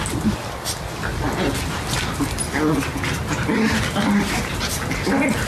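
A husky and a small Maltese-Shih Tzu mix at play, giving a few short whimpering vocal noises in the second half, the clearest about three and a half seconds in and just before the end.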